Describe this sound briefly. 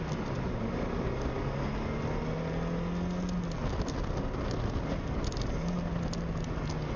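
Car engine heard from inside the cabin during a hard lap on a track. Its pitch climbs and drops several times as the car speeds up and slows for corners, over a constant rush of road and wind noise.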